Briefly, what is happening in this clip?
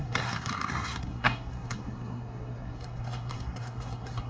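A deck of tarot cards being shuffled by hand: soft card slides and light taps.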